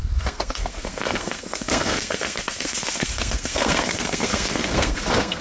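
A large sheet of clear plastic sheeting crinkling and rustling as it is handled and cut, with many small crackles and a louder swell about three and a half seconds in.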